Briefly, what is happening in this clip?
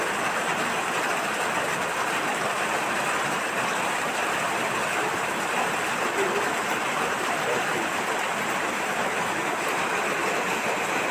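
Heavy rain pouring steadily, an even rushing noise with no let-up.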